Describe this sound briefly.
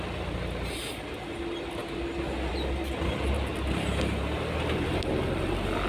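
Engine and road noise inside a moving vehicle's cab, a steady low rumble while creeping in traffic.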